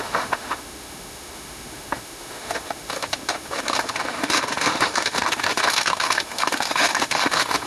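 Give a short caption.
Thin plastic kit pieces clicking and crackling as they are poked out of their plastic card and handled. A few separate clicks come first.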